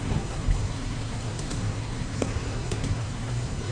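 A few faint clicks of a computer mouse, a pair about halfway through and more near the end, over a low steady hum.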